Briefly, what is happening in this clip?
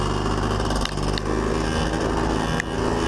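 Paramotor engine running hard.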